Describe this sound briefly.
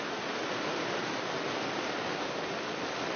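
Torrential rain pouring onto the fabric of a DOD Big One Pole tent, heard from inside: a loud, steady rush.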